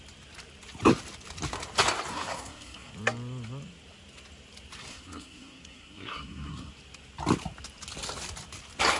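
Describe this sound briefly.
Two trapped wild boars charging and hitting the wire panels of a corral hog trap, giving several loud knocks.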